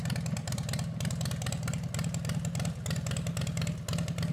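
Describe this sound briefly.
Harley-Davidson Night Train's Twin Cam 88B V-twin idling steadily through heat-wrapped exhaust pipes, with a fast even run of firing pulses.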